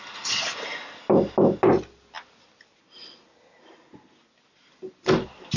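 Three quick knocks on a door about a second in, then two more knocks or thuds near the end as the door is opened.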